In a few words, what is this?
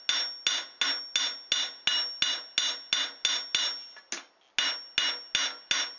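hammer on anvil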